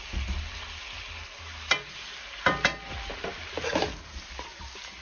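Chicken pieces sizzling in a wok as a wooden spatula stirs them, with several sharp knocks and scrapes of the spatula against the pan.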